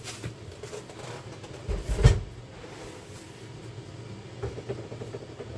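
A heavy cardboard case of bottled protein shakes set down with one solid thump about two seconds in, amid lighter rustling and handling sounds as items are moved about.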